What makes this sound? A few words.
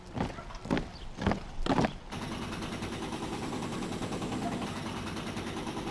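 wind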